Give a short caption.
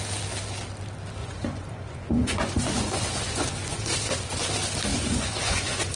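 Bubble wrap crinkling and crackling irregularly as it is handled, with a few sharp clicks and knocks.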